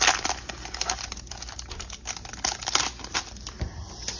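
Foil Pokémon booster pack wrapper crinkling as the pack is opened and handled, with the cards inside being slid and shuffled: an irregular run of sharp crackles and clicks, loudest just after the start and again about three seconds in.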